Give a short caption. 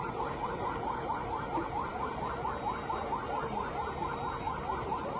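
Police vehicle siren in a fast yelp.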